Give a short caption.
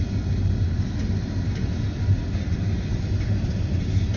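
Freight train cars (tank cars and covered hoppers) rolling past close by: a steady low rumble of steel wheels on the rails.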